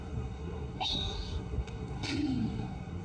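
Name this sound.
dog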